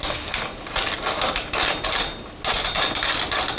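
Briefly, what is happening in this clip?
A steel lock nut and washers clicking and rattling against a threaded rod as the nut is spun on by hand, a quick run of small metallic clicks.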